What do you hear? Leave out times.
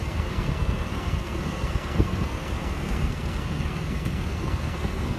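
Wind buffeting the microphone: a gusty low rumble that swells and dips unevenly, with a fainter even hiss above it.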